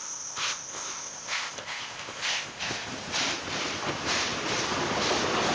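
Steam locomotive running past with its train of coaches, chuffing about once a second over a steady hiss, growing louder as it draws close.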